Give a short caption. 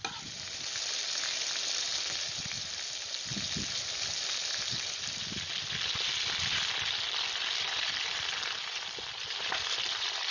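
Chicken pieces sizzling steadily in hot oil in a saj pan.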